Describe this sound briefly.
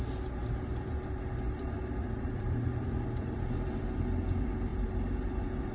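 Low, steady rumble of a car heard from inside its cabin, with a steady hum and a few faint clicks.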